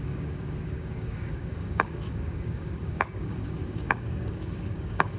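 Steady low background rumble with four sharp knocks, the first about one and a half seconds in and the rest roughly a second apart.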